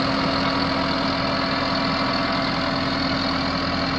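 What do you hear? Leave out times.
2008 John Deere 310SJ backhoe's four-cylinder diesel engine idling steadily.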